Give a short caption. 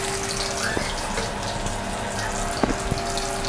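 Chicken pakoda pieces deep-frying in hot oil in a kadai: a steady sizzle with fine crackling and popping.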